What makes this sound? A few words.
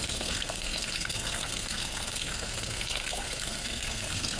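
trickling water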